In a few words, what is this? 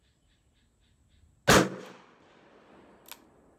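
revolver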